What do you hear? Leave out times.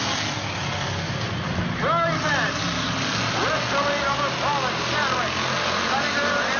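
A field of hobby stock race cars running together on a short oval, many engines droning in a loud, steady mix that swells and fades as the pack goes round.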